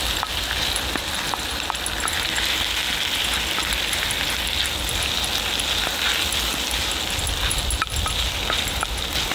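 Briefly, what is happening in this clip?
Split log burning under a cast iron Dutch oven, crackling and popping.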